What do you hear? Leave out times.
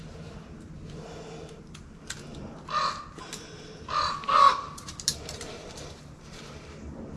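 Scattered clicks and metallic clinks of hand tools and parts being handled, irregular and spread out, a few of them ringing briefly.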